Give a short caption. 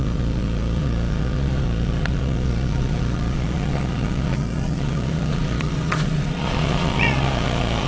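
Tortoiseshell cat giving short, soft meows, about six spread out, as it seeks affection.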